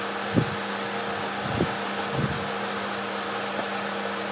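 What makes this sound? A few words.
machine hum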